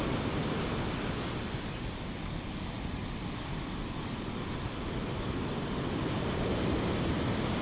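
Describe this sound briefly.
Surf breaking and washing up a sandy beach, mixed with strong wind buffeting the microphone: a steady rush of noise with no breaks.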